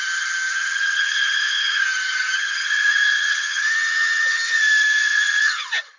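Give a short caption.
Electric random orbital sander running against a wooden guitar body with a steady high whine.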